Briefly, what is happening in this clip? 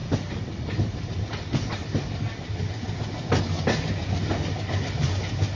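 Passenger train running along the track, heard from an open window of the coach.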